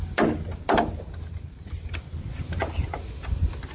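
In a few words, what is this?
carpentry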